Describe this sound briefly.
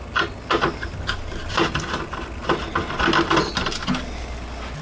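Small sharp metallic clicks, ticks and clinks of a screwdriver working the screws out of a DVR circuit board mounted in a sheet-steel case, preceded by hands unplugging cable connectors from the board.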